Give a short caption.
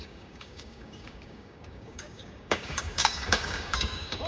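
Epee fencing exchange on a metal piste.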